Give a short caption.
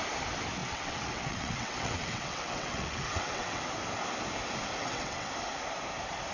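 Sea surf washing steadily, mixed with wind blowing on the microphone.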